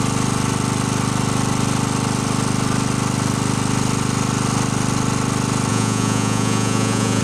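Small engine-driven generator running steadily at constant speed, with a fast, even pulse.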